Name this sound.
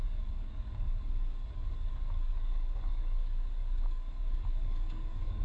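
car engine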